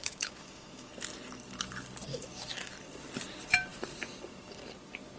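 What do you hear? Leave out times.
A man biting and chewing bacon, with mouth sounds picked up up close.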